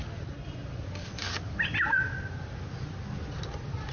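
A bird gives a short call about two seconds in, a quick falling chirp, over a faint low background hum. A brief scraping noise comes just before it.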